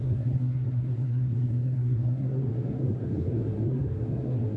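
Steady low drone of the ATR 72-500's Pratt & Whitney PW127 turboprop engines and six-blade propellers, heard from inside the cabin, with a strong hum and a stack of steady tones above it.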